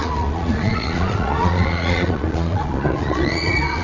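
Riders screaming and shouting on a swinging fairground thrill ride, several voices at once with a long high scream near the end, over a steady low rumble.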